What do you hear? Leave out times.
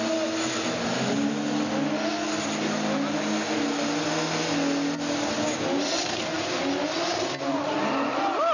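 Several drift cars doing a burnout together: engines held at high revs at a steady pitch over the hiss of spinning rear tyres.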